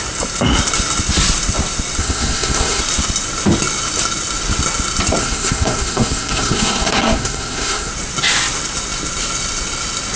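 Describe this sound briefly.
An egg sizzling steadily in a non-stick frying pan under a glass lid.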